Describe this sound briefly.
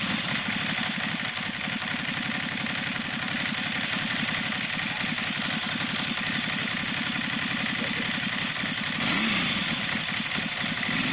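Ducati Monster S2R 1000's air-cooled L-twin idling with a steady loping pulse through cored stock mufflers on the stock midpipe.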